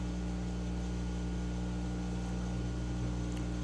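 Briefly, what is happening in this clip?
Steady mechanical hum of a household appliance, made of several held low tones.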